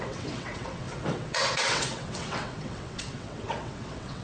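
Metal beaters clicking and knocking against a hand mixer as they are pushed into its sockets: two sharp clicks about one and a half seconds in, then several lighter taps.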